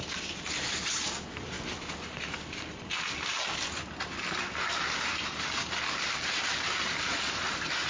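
Crepe paper rustling and crinkling as a wrapped crepe-paper ball is unwound by hand, with a few louder crackles, the strongest about a second in and again around three to three and a half seconds in.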